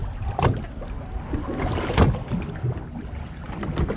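Water slapping against a small boat's hull, with a few sharp slaps, over a low steady hum.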